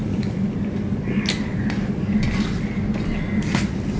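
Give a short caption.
Fingers mixing rice with cooked taro leaves on a steel plate: wet squishing and light, irregular clicks of fingers against the metal, over a low steady hum.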